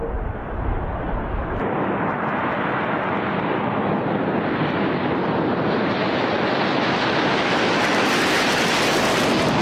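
Jet roar of a B-2 Spirit bomber's four turbofan engines, a steady rush of noise that grows louder and hissier from about one and a half seconds in, then cuts off abruptly near the end.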